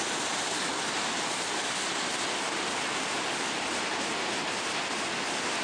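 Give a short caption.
Heavy surf breaking over black lava rocks.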